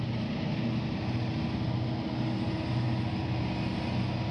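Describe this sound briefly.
Sound-equipped HO scale model of Santa Fe EMD diesel locomotives running: the onboard sound decoder plays a diesel engine working steadily, with a thin steady whine over it. The consist and its boxcars roll past on the track.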